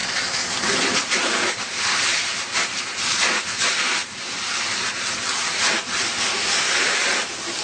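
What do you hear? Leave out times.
Burning car, the fire making a steady rushing noise with a few sharp pops.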